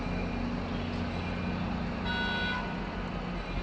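EMD GP40 diesel locomotive, a 16-cylinder two-stroke, running with a steady low drone as a passenger train rolls slowly into the station. A brief high tone sounds a little over two seconds in.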